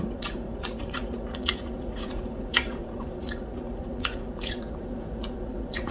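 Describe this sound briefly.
Close-up chewing, lip smacking and sucking as a person gnaws meat off fried chicken drumstick bones: irregular soft wet clicks and smacks, a few louder than the rest, over a faint steady hum.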